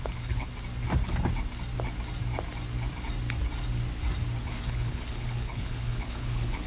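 A few irregular footsteps clicking on a hard floor, over a low hum that pulses steadily.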